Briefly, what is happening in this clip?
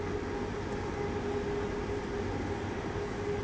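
Train running along the track, heard from on board: a steady hum from the drive with wheel-on-rail rumble.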